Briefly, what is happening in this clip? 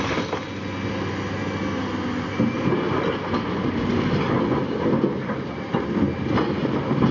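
Liebherr R980 SME crawler excavator's diesel engine running steadily under load as its steel bucket digs and scrapes through a pile of limestone rocks, with rocks clattering and knocking against the bucket and each other throughout.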